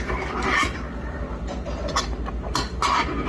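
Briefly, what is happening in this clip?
A baby handling and drinking from a plastic straw cup, heard close up: irregular clicks, taps and short mouth smacks.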